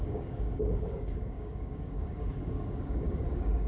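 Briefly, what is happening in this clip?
Inside a Class 700 electric train at about 60 mph: a steady rumble of wheels on rail under a steady hum.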